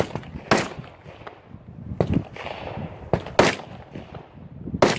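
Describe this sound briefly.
Rifle shots fired at a steady pace.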